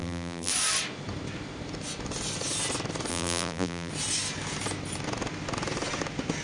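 Irregular rubbing and scraping strokes of hand work on a part, each lasting about half a second.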